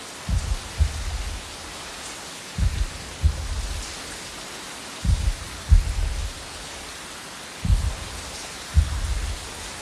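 Heavy rain falling steadily. Deep low thuds cut through it, mostly in pairs about half a second apart, and a pair comes roughly every two and a half seconds.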